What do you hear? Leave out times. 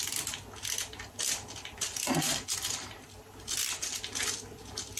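Hand screwdriver turning a terminal screw on a plastic Hive receiver backplate, winding it down to clamp a wire: a run of small, irregular clicks and ticks of metal tip on screw head and plastic.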